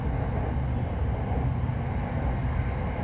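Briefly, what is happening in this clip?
Steady rumble of an SRT Red Line electric commuter train running at speed on an elevated track, heard inside the passenger car.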